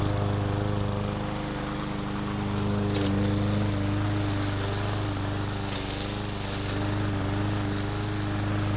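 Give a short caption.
A walk-behind rotary push mower's small single-cylinder engine running steadily at mowing speed. Its pitch dips briefly a few times as the blade cuts into thick, tall weeds.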